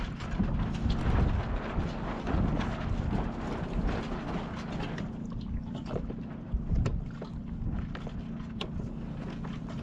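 Wind buffeting the microphone on a sailboat, heaviest in the first half, over a steady low hum, with scattered clicks and knocks.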